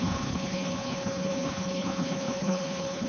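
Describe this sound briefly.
Household vacuum cleaner running with a steady whine, its hose taped to the Cummins diesel's oil filler tube to hold the crankcase under suction while the oil drain plug is pulled.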